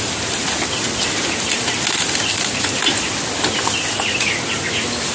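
Thin wild bamboo shoots being snapped off by hand among dry bamboo stems, with crackling and rustling. There is a quick cluster of sharp snaps about one and a half seconds in and single snaps a little later.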